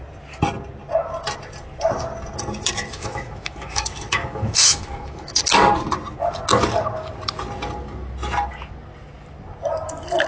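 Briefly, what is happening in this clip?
An aluminium beer can of Kozel Dark is handled with small clicks.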